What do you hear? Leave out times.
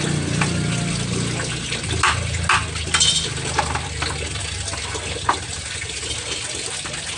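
A knife chopping a fish on a cutting board.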